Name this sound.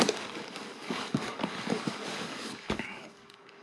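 packing materials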